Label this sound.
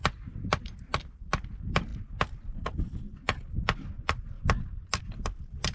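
hand tool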